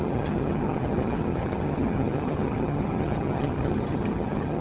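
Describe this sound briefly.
Steady in-flight cabin noise of an Airbus A380 in cruise: an even rush of airflow and engine noise with a faint high whine.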